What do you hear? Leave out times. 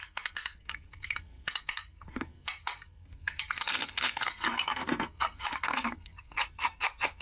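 Toy plastic and wooden play-food pieces and a wooden toy knife being handled on a plastic board: many sharp taps and clicks as pieces are picked up, pressed together and set down, with a few longer scraping stretches.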